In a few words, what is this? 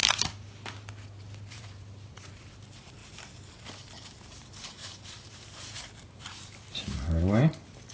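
paper wrapper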